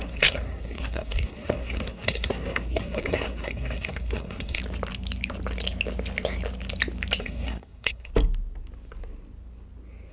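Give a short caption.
Close-miked chewing of chewy tapioca pearls from bubble tea: a dense run of small, wet clicks and squishes, over a steady low hum.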